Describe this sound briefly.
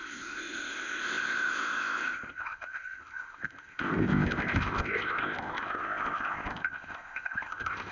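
Scuba diver breathing underwater through a regulator: a steady hissing inhale.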